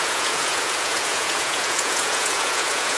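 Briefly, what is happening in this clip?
Steady rain falling, a constant even hiss with scattered small drop ticks.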